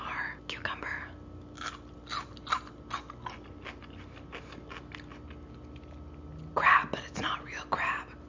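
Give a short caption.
Close-up chewing of a mouthful of sushi right at the microphone, ASMR-style: wet mouth clicks and soft crunches, with a few louder bites.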